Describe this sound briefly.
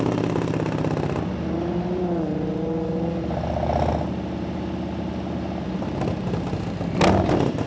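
Harley-Davidson Road Glide Special's Milwaukee-Eight V-twin running under way, its pitch rising and falling as the rider accelerates and eases off, with gusts of wind rushing over the microphone.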